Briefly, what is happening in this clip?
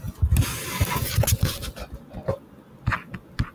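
A stylus tapping and scratching as it writes by hand: scattered light clicks.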